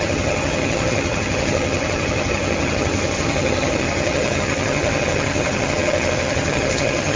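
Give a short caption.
Suzuki Burgman/Skywave scooter engine idling steadily.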